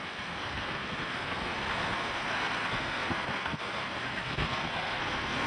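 Hurricane-force wind and driving rain blowing steadily, with gusts buffeting the microphone, at the edge of the hurricane's eye where the winds are strongest.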